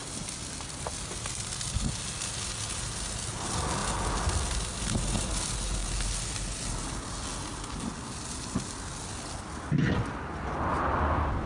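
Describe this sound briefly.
Steak sizzling on the grate of a charcoal kettle grill over direct high heat.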